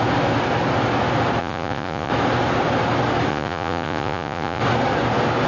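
XCMG XLZ230K cold recycler at work, its engine running under load and its rotor grinding up the old road surface: a steady, heavy mechanical noise with a low hum.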